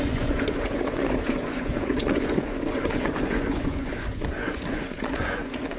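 Specialized Stumpjumper EVO mountain bike rolling over a rough dirt trail: continuous tyre and frame rattle with a steady low hum, and scattered sharp clicks and knocks from stones and the chain.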